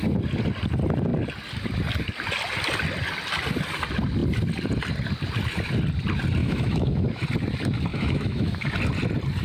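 Wind buffeting the microphone in uneven gusts, over water sloshing and splashing around feet wading through shallow sea water.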